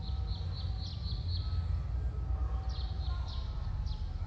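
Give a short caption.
Small birds chirping over and over in short, high calls.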